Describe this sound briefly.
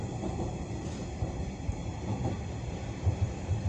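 Hanshin 9300 series electric train running along the line: a steady rumble of wheels on rail with several faint high steady tones above it, heard from inside the front car.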